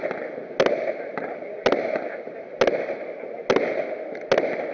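Fireworks display: a string of sharp bangs, about one a second, with a steady noisy background between them.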